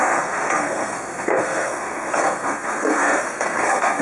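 Squeegee scraping across silk wet with water-based polyurethane in short strokes, working the finish into the weave and pushing the excess aside. Each stroke ends in a sharp scrape, at uneven spacing about once a second.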